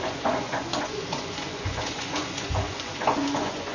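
Wooden spatula stirring onion and coriander frying in oil in a stainless steel kadai: a steady low sizzle with frequent short scrapes of the spatula against the pan.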